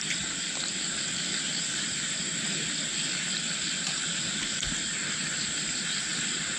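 Pasta cooking in a pot on a camp stove, a steady sizzling hiss, with one light click about four and a half seconds in. The pasta has begun to scorch on the bottom of the pot.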